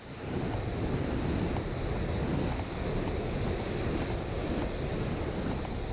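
Ocean waves breaking in the surf, a steady rush, with wind rumbling on the microphone.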